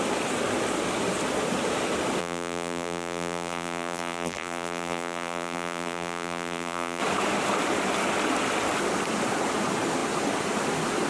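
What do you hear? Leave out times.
Shallow rocky stream rushing steadily over stones, with a few sharp knocks.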